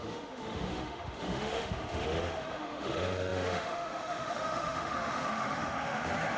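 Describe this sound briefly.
Suzuki LT80 quad's small two-stroke single-cylinder engine being ridden, revving up and down in short pulls with the throttle.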